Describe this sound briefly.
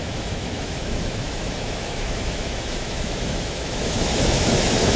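Data-driven weather sonification: rain sounds whose amount follows the rainfall data, over a softer wind.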